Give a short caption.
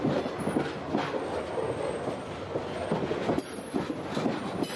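Freight train's covered hopper wagons rolling past close by: steady wheel-on-rail rumble with a dense run of clicks and clatter from wheels crossing rail joints.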